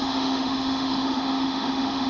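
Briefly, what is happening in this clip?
Tractor-driven thresher running steadily while pearl millet ear heads are fed into it: a continuous loud mechanical drone with one strong steady hum, the engine held at constant speed under the threshing load.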